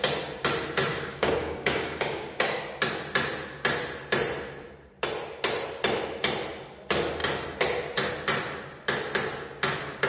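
Steady hammering, about two to three blows a second, each blow ringing briefly as struck metal does, with a short break about four and a half seconds in.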